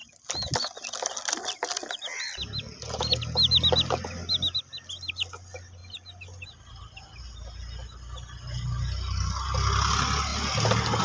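Baby chicks peeping, with quick runs of short, high cheeps through the first half. After that the cheeps fade under a steady rushing noise with a low rumble, which is the loudest part.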